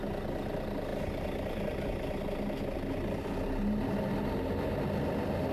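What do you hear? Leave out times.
Mercedes-Benz Citaro facelift city bus idling while standing still.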